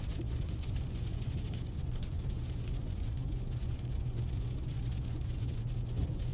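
Steady engine and road rumble inside a moving car's cabin, with many small taps of heavy rain striking the car's glass and body.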